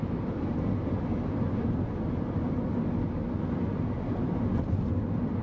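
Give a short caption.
Steady road and engine noise of a car driving at highway speed, heard inside the cabin.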